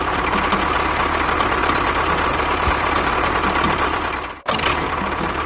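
Tractor engine running steadily, with a short break about three-quarters of the way through.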